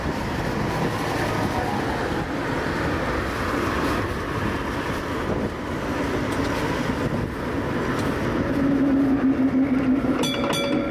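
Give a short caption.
A 1904 electric tram runs along street track, heard from its open front platform: wheels rumbling on the rails under a steady wind noise.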